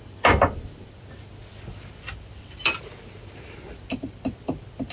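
A sharp, loud knock about half a second in, followed quickly by a second knock, then a single click and a run of faint light taps and ticks of something being handled.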